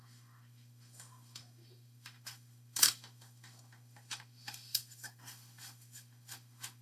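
Small clicks and scrapes of a screwdriver working the screws of a CPU heatsink retention bracket on a motherboard, with a sharper click about three seconds in. A steady low hum runs underneath.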